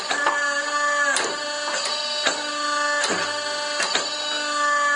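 Home-built hydraulic forging press's electric motor and hydraulic pump whining steadily while the ram squashes a hot leaf spring, with sharp clicks about once a second. Right at the end the whine starts to fall in pitch as the pump comes under load.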